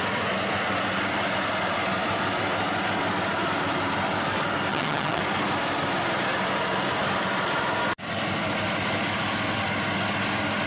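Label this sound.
lawn tractor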